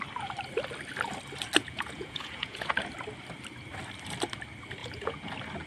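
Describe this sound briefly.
Wet gill net full of sardines being hauled hand over hand over a boat's gunwale, water splashing and dripping off the mesh into the boat and the sea, with many small sharp splashes and knocks.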